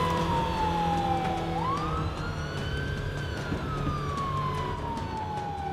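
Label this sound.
police siren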